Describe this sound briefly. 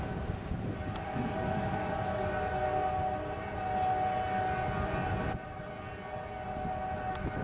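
Diesel freight locomotive horn blowing a long multi-note chord over the rumble of a passing train.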